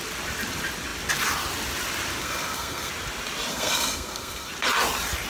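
Metal spoon stirring a bubbling, sizzling pan of sweetened jackfruit and glutinous rice, with a sharp clank of the spoon against the pan about four and a half seconds in and a lighter one just before the end.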